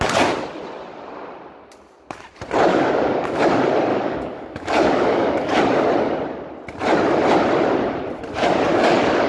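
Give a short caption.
A string of about fifteen gunshots at irregular intervals, some in quick pairs, each with a long echoing tail.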